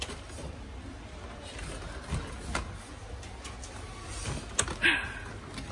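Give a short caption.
Plastic shopping cart rolling along a supermarket floor, its wheels rumbling and the basket rattling, with a few sharp knocks.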